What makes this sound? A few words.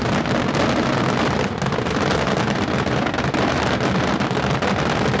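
fireworks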